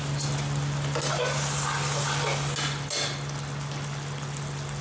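A spatula stirring and scraping thick goat-intestine masala as it fries in a pan, with several sharp clacks against the pan between about half a second and three seconds in, over a steady low hum. The masala is being cooked down on high heat until it dries and the oil separates.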